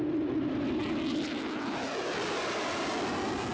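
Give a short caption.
Lockheed Martin F-35A Lightning II's single jet engine as the fighter flies past and climbs away.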